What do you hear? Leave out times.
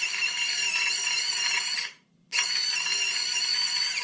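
Varia VS3 Gen 2 electric coffee grinder's motor and gearbox whining steadily as it grinds at its finest, almost-zero setting without stalling.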